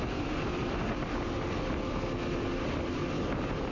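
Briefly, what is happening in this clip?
Outboard engines of a Cobia 350 center console boat running under way at speed, with wind and water rushing past.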